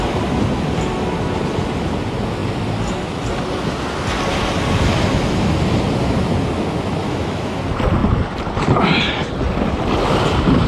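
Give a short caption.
Ocean surf washing and foaming around a kayak as it is paddled out through the breakers.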